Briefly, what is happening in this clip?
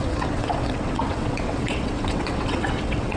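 A person chewing a mouthful of soft braised pork belly close to the microphone, with small wet mouth clicks.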